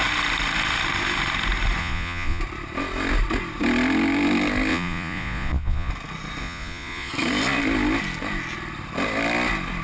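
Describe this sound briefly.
2010 Honda CRF250R's single-cylinder four-stroke engine under way on a dirt track, revving up and backing off again and again as the rider works the throttle.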